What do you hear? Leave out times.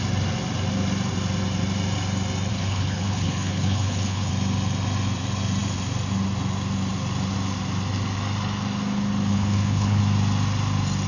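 Engine running steadily with a low hum.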